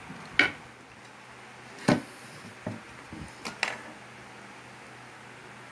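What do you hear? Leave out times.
Handling noise from a wooden speaker panel and small hardware: about six scattered, sharp knocks and clinks.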